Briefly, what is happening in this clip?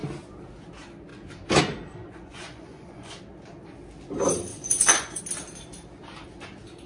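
Scattered knocks and metallic clanks of home-gym equipment being handled.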